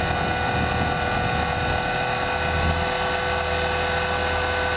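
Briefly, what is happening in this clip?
A 500-size RC helicopter in flight, heard through a camera mounted on the helicopter: its drive and rotor run at a steady speed, giving a constant whine of several held tones over a low rumble.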